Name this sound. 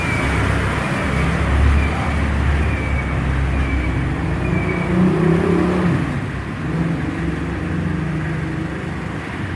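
background noise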